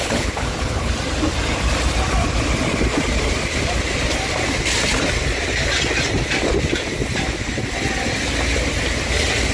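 Burning timber crackling and popping, with a few sharper, louder bursts of crackle, over a steady low rumble.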